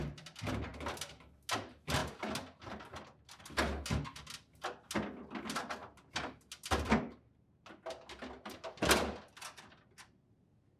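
Hard plastic crisper drawer cover frame of an LG refrigerator knocking and clattering against the fridge's plastic liner and rails as it is worked into place. Irregular sharp knocks and taps, thinning out near the end.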